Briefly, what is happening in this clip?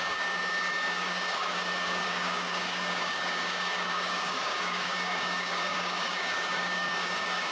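Oxy-fuel pattern-tracing cutting torch burning through steel plate: a steady hiss with a thin high tone running through it.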